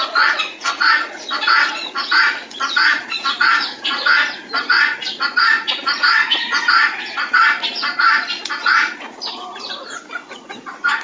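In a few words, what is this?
chicken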